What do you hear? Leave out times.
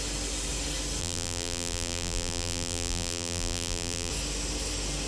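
Handheld laser rust-cleaning gun ablating rust and mill scale from steel hull plating.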